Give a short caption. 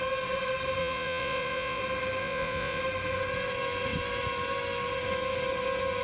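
DJI FPV drone hovering, its motors and propellers giving a steady, high-pitched whine made of several stacked tones that waver only slightly.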